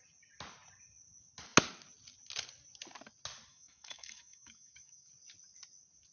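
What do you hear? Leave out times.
Small axe chopping and splitting firewood against a log: irregular sharp wooden chops and cracks.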